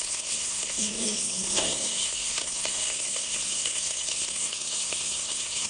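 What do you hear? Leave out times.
Garlic and sliced red onions sizzling in oil in a steel pot as they are sautéed, stirred with a wooden spatula that taps and scrapes against the pot.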